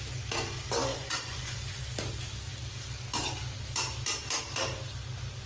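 Pork pieces coated in masala sizzling as they fry in a pan and are stirred. The stirring utensil knocks and scrapes against the pan about nine times at irregular moments, over a steady low hum.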